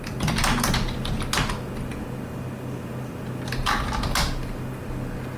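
Computer keyboard keystrokes: a few scattered key presses early on, then two louder, sharper key clicks about three and a half seconds in.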